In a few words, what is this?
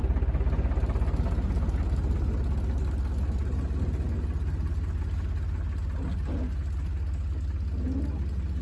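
locomotive engine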